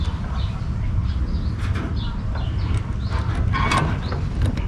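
A few short clicks and knocks of hand tools working on a tractor's diesel injection pump, the strongest about two and four seconds in, with birds chirping in the background.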